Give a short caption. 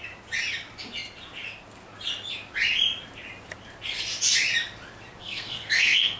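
Shih Tzu puppies squealing and whining in short, high, rising cries.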